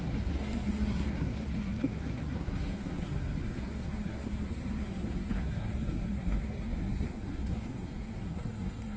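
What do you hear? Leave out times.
A small hatchback's engine running as the car pulls away, its hum slowly fading.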